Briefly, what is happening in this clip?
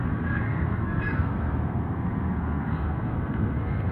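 Several short goose honks over a steady low rumble.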